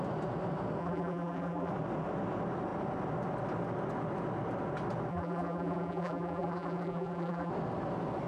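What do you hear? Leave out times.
Steady engine and airflow noise inside the passenger cabin of a Boeing 747 during its climb.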